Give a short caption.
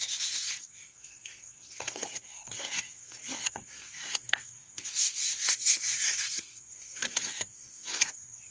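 Irregular rubbing and scraping as turmeric paste is scraped and mixed in plastic cups, with a few louder rustling bursts, over a steady high chirring of crickets.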